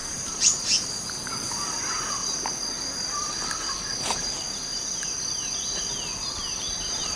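Steady high-pitched insect trilling. A few short bird chirps come about half a second in, and a bird gives a run of quick falling notes about midway.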